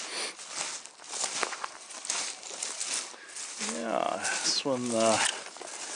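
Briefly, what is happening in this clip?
Footsteps crunching through shallow snow and brushing past dry twigs and underbrush, at a steady walking pace.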